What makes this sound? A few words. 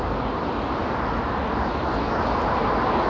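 vehicle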